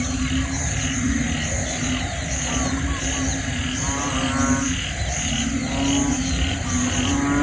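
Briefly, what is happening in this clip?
A chorus of frogs calling.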